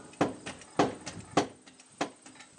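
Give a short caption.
Hydraulic engine crane being jacked up with its pump handle.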